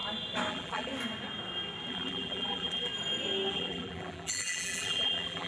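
Metal bells ringing with sustained high tones, and a fresh strike about four seconds in that rings on. Voices murmur underneath.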